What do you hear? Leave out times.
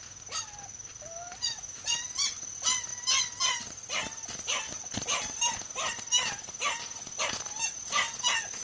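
A dog whimpering and yelping in a long series of short, high, rising-and-falling cries.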